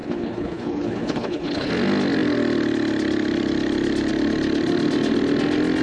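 Motorcycle engine running on the move. It steadies for about two seconds, then gets louder, and its pitch dips briefly before climbing steadily as the bike accelerates.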